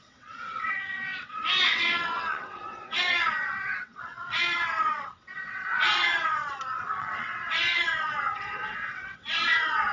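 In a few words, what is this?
cat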